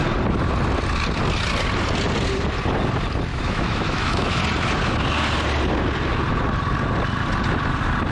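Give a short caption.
Steady running noise of a moving vehicle: a low rumble with wind buffeting the microphone.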